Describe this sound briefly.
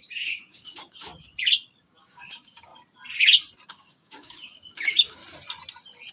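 Caged starlings calling.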